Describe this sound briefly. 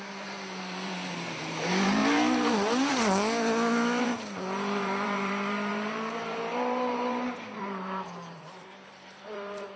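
Rally cars at speed on gravel forest stages, engines revving hard and changing gear as they pass, in several short clips that cut abruptly.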